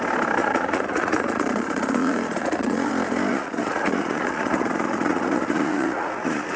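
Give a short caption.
Dirt bike engine running under load on a rough trail, its revs rising and falling repeatedly, with a few brief dips as the throttle is eased.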